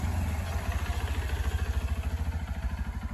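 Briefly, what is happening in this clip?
WK Colt mini-bike's small engine running.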